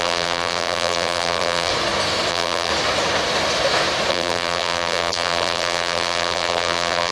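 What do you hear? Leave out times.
Mobile rubble crusher running with a steady mechanical din while it processes demolition rubble.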